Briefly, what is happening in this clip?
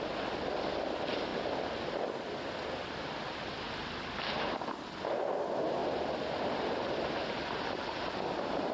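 Dubai Fountain's water jets running and spray falling back onto the lake.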